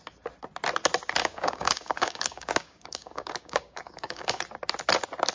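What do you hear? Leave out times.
Clear plastic blister tray crinkling and crackling in irregular rapid clicks as hands flex it and pull an action figure out.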